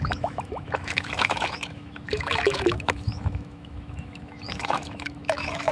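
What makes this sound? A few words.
stirred water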